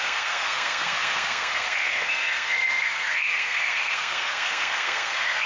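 Steady hiss of outdoor night ambience. From about one and a half seconds in, short high warbling chirps come and go, like a distant bird calling.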